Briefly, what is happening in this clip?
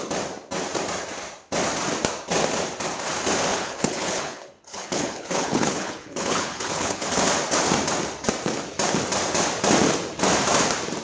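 Firecrackers and fireworks going off without pause: a dense crackle of overlapping bangs that thins out briefly a few times.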